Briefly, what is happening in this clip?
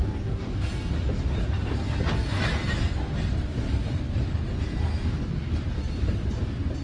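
Loaded coal hopper cars of a long freight train rolling past: a steady low rumble of wheels on rail, with short bursts of high wheel squeal several times.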